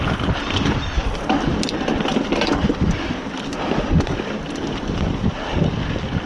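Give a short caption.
Specialized Rockhopper hardtail mountain bike ridden along a trail: steady tyre rumble broken by frequent clicks and rattles over bumps.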